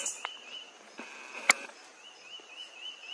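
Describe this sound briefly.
Forest ambience.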